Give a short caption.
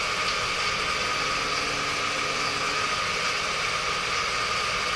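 Diesel engine of a 75-horsepower ISEKI tractor running steadily while driving on the road, heard from inside the cab, with a steady high whine over the engine hum.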